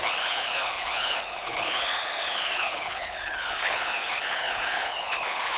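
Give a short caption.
Electric angle grinder grinding rust off a corroded steel mower deck. Its pitch keeps dipping and recovering as the attachment bites the metal.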